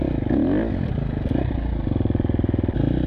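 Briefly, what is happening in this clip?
Dirt bike engine heard up close from the rider's own bike, running continuously with the revs rising and falling again and again as it is ridden.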